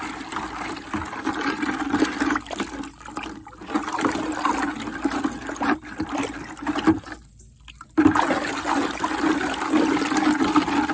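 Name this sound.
stirred water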